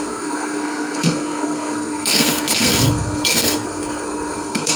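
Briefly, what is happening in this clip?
Cloth rustling in short, irregular bursts as fabric is turned and smoothed on a sewing machine bed, with a couple of sharp clicks, over a steady low hum.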